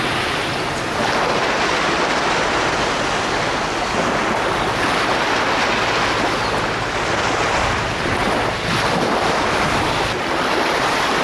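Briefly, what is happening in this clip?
Shallow waves washing up a sandy beach.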